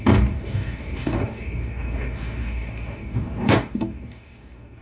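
A few knocks and thumps, the loudest nearly three and a half seconds in, over a low steady hum; everything fades away near the end.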